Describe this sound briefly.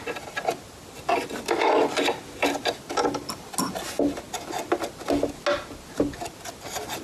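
Stiff brush scrubbing lint out of a sewing machine's bobbin area: short bouts of scratchy brushing strokes against the metal, with light clicks and taps between them.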